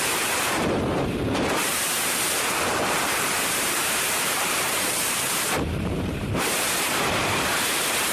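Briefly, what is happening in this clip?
Loud, steady roar of wind rushing over a helmet camera's microphone in skydiving freefall. It turns deeper and duller for a moment a few times.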